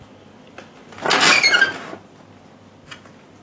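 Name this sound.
handling noise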